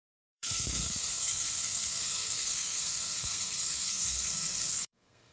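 A steady hiss, brightest in the high range, with a few faint low thumps. It starts abruptly under half a second in and cuts off suddenly about a second before the end.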